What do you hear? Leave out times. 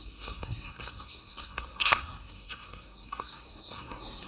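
Birds chirping steadily.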